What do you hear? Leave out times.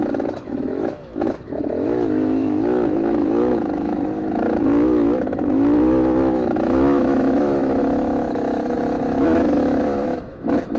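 Trail motorcycle engine running under varying throttle, its note wavering up and down, with several brief drops where the throttle is shut off.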